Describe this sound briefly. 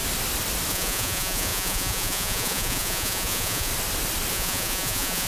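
Steady white noise: an even, unchanging hiss, strongest in the highs.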